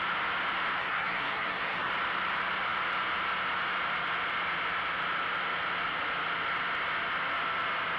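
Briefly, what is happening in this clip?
Toyota GT86 driving at a steady pace: a loud, even rush of road and wind noise from a camera mounted low near the road, with a faint, steady engine note underneath.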